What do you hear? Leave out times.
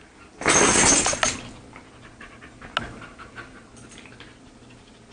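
Pet dogs panting and moving about on a wooden floor.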